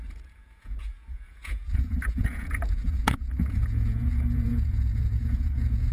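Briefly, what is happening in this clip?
Kart being handled and rolled across a concrete floor, with irregular low rumbling and knocks coming through the chassis-mounted camera.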